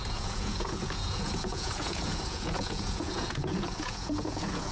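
Reverse vending machine for drink containers running with a steady low hum as plastic bottles are fed into its intake, with scattered clicks and knocks of the bottles being handled and taken in.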